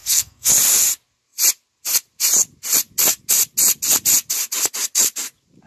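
Can of compressed air duster fired through its thin straw nozzle in a quick series of short hissing blasts, about three a second, with one longer blast about a second in.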